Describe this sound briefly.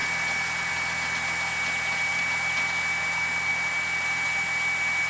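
Fendt 712 Vario tractor's six-cylinder diesel engine running steadily under load while driving a power harrow and maize seed drill, growing slightly fainter as it moves away. A steady high-pitched whine sits over the engine sound.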